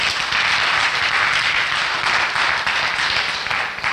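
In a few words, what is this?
applause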